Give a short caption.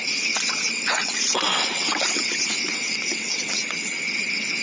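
Night insect chorus: crickets and other insects trilling steadily in several high pitches, with a few short sharp noises.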